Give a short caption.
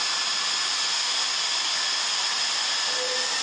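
Jet engines of an F-22 Raptor whining steadily over a rushing noise.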